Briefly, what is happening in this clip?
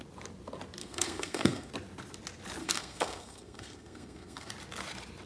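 Plastic packaging crinkling and cardboard rustling as a child's hands rummage through an open cardboard shipping box, in short irregular bursts with a few louder crackles.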